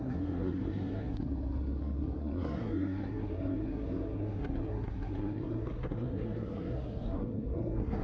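Suzuki DR-Z400 supermoto's single-cylinder four-stroke engine under way on the road. The revs climb, drop sharply at a gear change about one and a half seconds in, dip and pick up again briefly near three seconds in, then hold fairly steady with small rises and falls.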